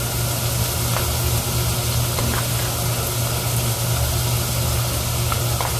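Chopped onions sizzling steadily in hot oil in a stainless steel saucepan, over a low steady hum, with a few faint clicks.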